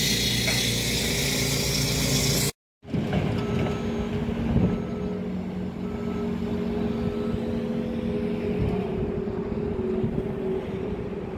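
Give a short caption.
Steady running of construction machinery engines at an asphalt work site.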